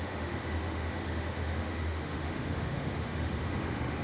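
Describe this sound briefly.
Steady low rumble of a regional bus's engine and running gear heard from inside the passenger cabin, with a faint, steady high whine.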